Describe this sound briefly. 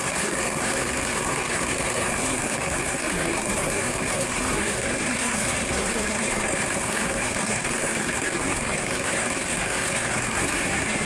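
Escort tractor's diesel engine running steadily, heard close up from the driver's seat while the tractor pulls a disc plough through the soil.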